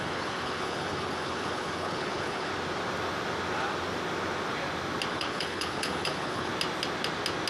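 Steady machinery noise of a ship's engine room. About five seconds in, a hammer strikes a steel bushing puller in two quick runs of sharp, ringing metallic taps, thirteen in all, to work the bowl bushing of a fuel oil purifier loose.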